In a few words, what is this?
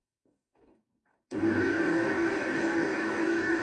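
vacuum cleaner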